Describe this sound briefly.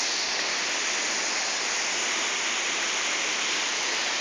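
Large waterfall's water crashing down in a loud, steady rush.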